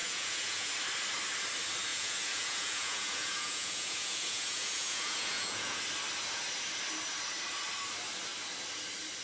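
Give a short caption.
Aurizon grain train hopper wagons rolling past at close range: a steady rush and rattle of steel wheels on rail, with a thin high wheel squeal.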